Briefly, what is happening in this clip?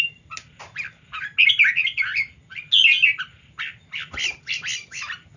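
Caged red-whiskered bulbul calling in short runs of quick chattering notes, phrase after phrase with brief gaps between them.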